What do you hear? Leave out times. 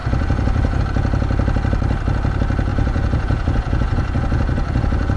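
Ducati Monster 821's L-twin engine idling steadily at a standstill, with an even, rapid pulse.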